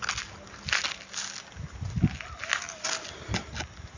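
Soft, irregular footsteps and scuffs with handling noise from a handheld phone, and a faint wavering tone about two and a half seconds in.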